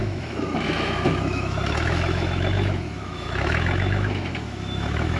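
Rock buggy engine working a boulder climb, the throttle pushed on and eased off so the engine swells and drops back twice, with a faint whine rising and falling early on.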